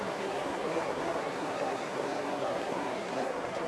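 Fast-flowing river water rushing over and along a concrete step: a steady, even rush of water noise.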